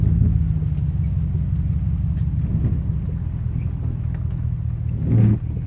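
Car running and rolling slowly, heard from inside the cabin as a steady low rumble. A brief voice sound comes near the end.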